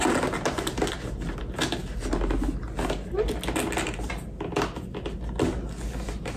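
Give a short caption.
Ribbon being untied from a cardboard gift box: irregular rustling with light scrapes and small taps as fingers work the ribbon against the box.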